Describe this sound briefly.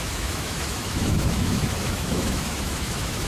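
Steady rainfall, an even hiss of rain with a low rumble underneath.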